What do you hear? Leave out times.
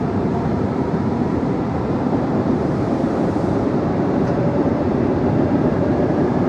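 Electric passenger train moving through a station.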